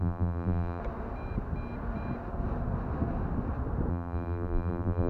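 A low-battery alarm beeping in sets of three short, high beeps, about every three seconds, over wind rumbling on the microphone. The beeping warns that the drone's battery has dropped to its low-voltage stage.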